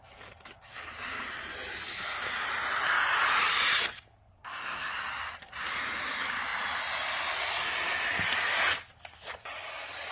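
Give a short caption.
Scissors gliding through wrapping paper in long cuts.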